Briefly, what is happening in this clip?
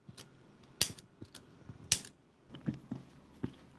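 Irregular sharp clicks and small rattles of metal and plastic parts on a juicer blender's push-button switch bank, as its springs and plungers are handled and plastic button caps pressed on, with a few short scraping rubs in between.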